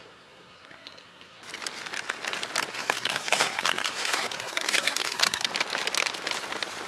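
Self-heating military ration pouches hissing and crackling as the flameless heater packs inside boil their water. The sizzle grows suddenly loud about one and a half seconds in.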